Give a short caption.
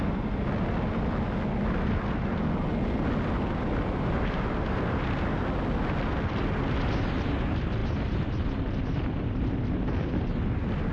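Snowmobile engine running steadily at trail speed over a heavy low rumble, its pitch drifting up and down a little.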